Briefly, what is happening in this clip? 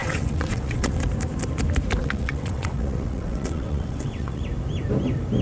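Wet charcoal, sand and cement mix crumbled and squeezed by hands in water.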